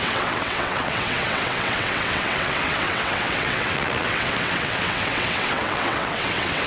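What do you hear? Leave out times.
Steady, loud hiss on the onboard recording of a Bixler RC plane in flight, unchanging throughout, with no motor whine standing out.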